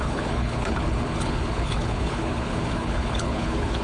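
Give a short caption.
Sparse small clicks and smacks of a person eating with his hands, chewing and picking at food on a plate.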